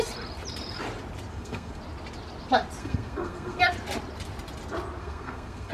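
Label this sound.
dog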